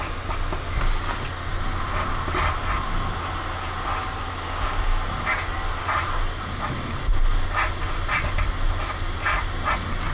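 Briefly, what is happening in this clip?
Ink pen scratching on drawing paper in short strokes, with the sheet now and then slid and turned on the desk. A steady low electrical hum runs underneath.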